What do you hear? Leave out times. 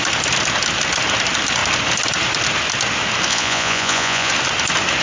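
Steady rain during a severe thunderstorm.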